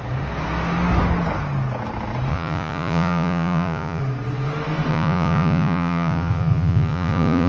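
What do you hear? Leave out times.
A small hatchback's engine revving up and down again and again as it shunts back and forth while parking, nudging the parked car in front.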